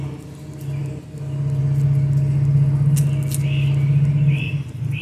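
Motorcycle engine running steadily as a low drone, swelling louder through the middle and cutting off at the very end. A few bird chirps come over it in the second half.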